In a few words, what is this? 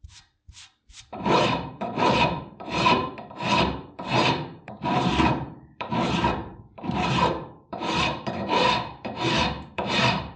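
hand file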